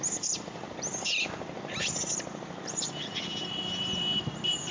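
Birds chirping: short, shrill calls that sweep down in pitch, about one a second, with a faint steady high whistle in the second half.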